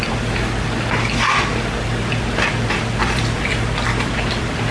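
A man chewing a mouthful of sauced chicken burrito close to the microphone, with soft mouth clicks and one louder wet smack about one and a half seconds in. A steady low hum runs underneath.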